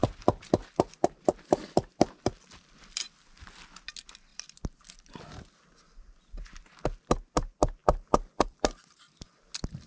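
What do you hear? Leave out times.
A large machete-like knife chopping rapidly into a dry split log, cutting thin kindling splinters.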